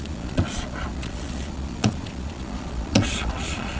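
A few faint, sharp taps and clicks of a stylus on a pen display's screen, some followed by a brief faint scratch of a pen stroke, against near silence.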